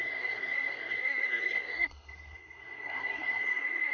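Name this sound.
radio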